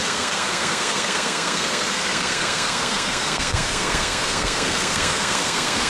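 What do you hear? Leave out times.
Small waterfall rushing and splashing in a steady, even hiss, growing slightly louder, its flow low so that only a small fall runs.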